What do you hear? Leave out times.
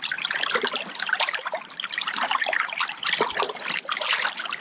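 Kayak paddle in the water.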